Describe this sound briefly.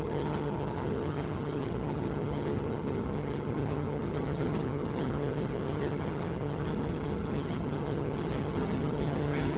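New York City Subway 7 express train running at speed, heard from inside the car: a steady rumble of wheels on rail.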